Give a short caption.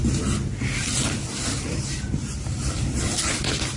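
Cardboard shipping-box flaps being opened and handled: faint rustling and scraping of cardboard.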